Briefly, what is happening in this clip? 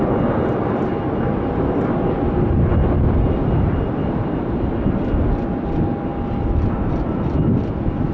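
Airbus A330-243MRTT tanker's Rolls-Royce Trent 700 jet engines on approach.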